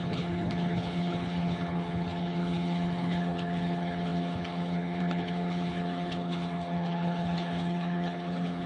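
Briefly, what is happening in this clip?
Yamaha 15 hp outboard motor running steadily under throttle, pushing the boat along at an even speed, with wind on the microphone. It runs smoothly, in normal condition.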